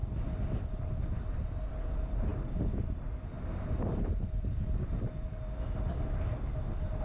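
Loud, continuous low rumble of a ship underway, with irregular rattling and a faint steady hum.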